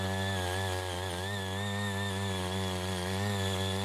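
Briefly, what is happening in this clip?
Small engine of a CY80 walk-behind power tiller running at high speed as its tines churn through clods of soil, the note wavering constantly.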